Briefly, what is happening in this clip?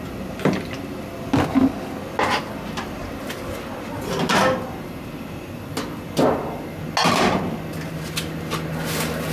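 Irregular clinks and knocks of kitchen handling around a nonstick frying pan on a gas stove grate: bottles, utensils and the pan being set down and moved.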